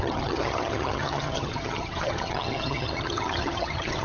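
River current flowing and trickling around a wading angler and his landing net, with one short, sharp knock about two seconds in.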